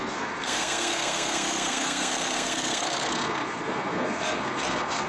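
Car-audio bass from Kicker subwoofers in the back of a Dodge Magnum R/T, played loud enough to overload the recording into dense, distorted noise.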